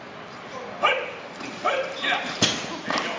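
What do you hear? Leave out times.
Men shouting and calling out during a football line drill.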